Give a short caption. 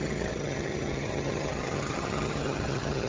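An engine running steadily and loudly close by, with a dense low drone.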